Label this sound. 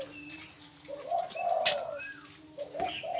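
dove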